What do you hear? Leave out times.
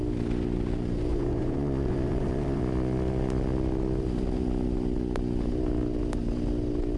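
Yamaha R15M's 155 cc single-cylinder engine running through an aftermarket SC Project exhaust while riding, its note rising and falling slowly with the revs.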